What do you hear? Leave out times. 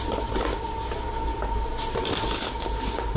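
A paper instruction leaflet being folded up and handled, with scattered light paper rustles and taps.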